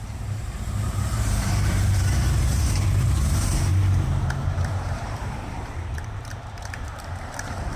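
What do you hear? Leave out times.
A slow convoy of hearses and cars passing close by on the road, engines and tyres rumbling.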